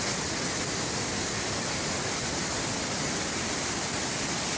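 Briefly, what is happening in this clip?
Steady rushing of a creek's waterfall and white-water cascade.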